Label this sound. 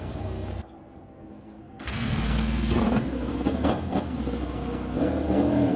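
motorcycle engine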